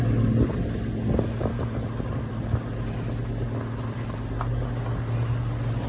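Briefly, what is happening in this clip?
A boat's engine running with a steady low hum, under wind and water noise and scattered short knocks.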